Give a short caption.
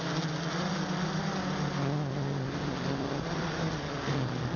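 Blade 350QX quadcopter's four brushless motors and propellers in flight, heard close up from a camera mounted on the drone: a loud, steady buzzing whine whose pitch wavers up and down as the motor speeds change.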